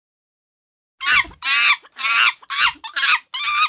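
A quick run of about six short, high, warbling animal-like calls, starting a little over a second in after a second of silence.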